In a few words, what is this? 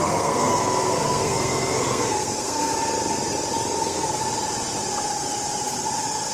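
monkey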